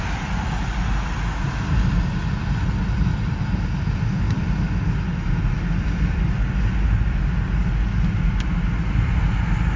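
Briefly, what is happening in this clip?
Car driving through wet traffic, heard from inside the cabin: a steady low engine and road rumble with tyre hiss off the wet road.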